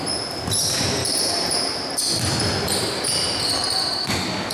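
Basketball shoes squeaking over and over on a hardwood court, short high squeals that start and stop many times, with a basketball bouncing a few times.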